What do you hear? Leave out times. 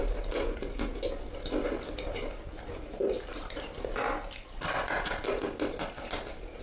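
Wet, sticky mouth sounds of eating a thick grey chalk paste, mixed with a metal spoon scraping and clicking in a plastic bowl.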